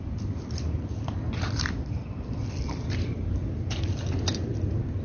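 Scattered small crackles and clicks of dry leaves and grit underfoot, with one sharper click about four and a half seconds in, over a low rumble.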